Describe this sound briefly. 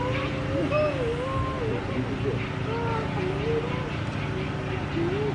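Steady low mechanical hum of a running motor or engine, several constant tones, with people talking in the background.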